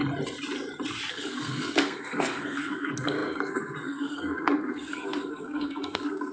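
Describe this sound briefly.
Pot of coconut-milk vegetable stew (sayur lodeh) simmering back up to the boil: faint bubbling with small scattered pops as a metal ladle stirs through it.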